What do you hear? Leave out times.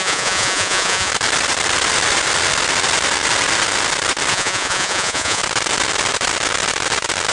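Two ground fireworks fountains burning side by side, giving a loud, dense crackling hiss of sparks.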